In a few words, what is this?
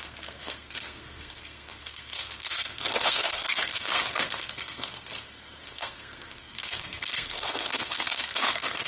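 card pack wrapper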